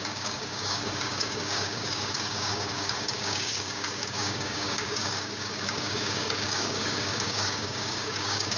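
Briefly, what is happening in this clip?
Maksindo BA60 round dough divider running steadily while it divides and rounds dough: a constant motor hum under an even hiss.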